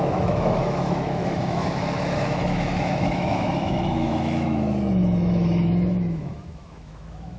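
Pickup truck engine running hard through mud. Its pitch slides down about four and a half to six seconds in, then the sound drops off sharply, leaving a fainter engine running.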